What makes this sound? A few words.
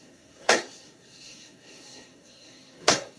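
knocks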